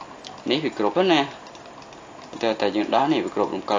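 A man's voice speaking in two short phrases, with a single sharp computer click right at the start.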